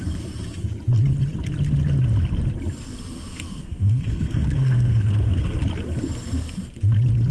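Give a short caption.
Diver breathing underwater through a scuba regulator: a short inhale hiss.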